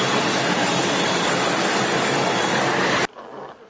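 Loud, steady roar of an Ilyushin Il-76MD military jet transport's engines running on the ground, with a thin high whine over it. It cuts off abruptly a little after three seconds in.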